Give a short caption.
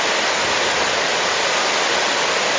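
River in flood, its brown floodwater rushing and churning in a steady, even rush with no breaks.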